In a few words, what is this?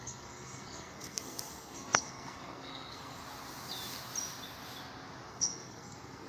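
bird chirps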